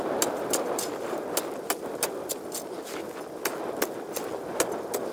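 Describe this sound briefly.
Steel ice chisel (pешня) chopping a hole in river ice.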